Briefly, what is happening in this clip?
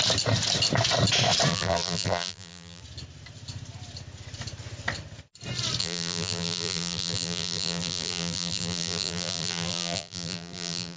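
Stone roller of a sil-nora rocked and rolled over boiled cauliflower leaves on a flat grinding stone.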